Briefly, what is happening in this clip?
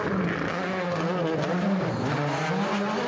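Rally car engines revving hard, the pitch climbing under throttle and dropping back at each gear change or lift, as the cars run through the stage.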